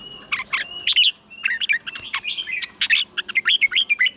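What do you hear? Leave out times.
Red-whiskered bulbul singing.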